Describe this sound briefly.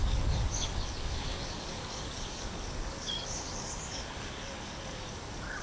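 Outdoor ambience: an insect trilling steadily in a high, finely pulsing band.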